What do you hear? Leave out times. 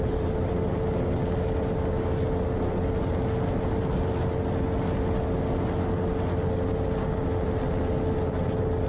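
Motorcycle engine running at high revs at highway speed, a steady drone with heavy wind rush on the microphone.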